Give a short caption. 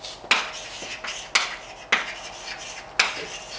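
Chalk writing on a blackboard: scratchy strokes broken by sharp taps each time the chalk strikes the board, about seven taps at uneven intervals.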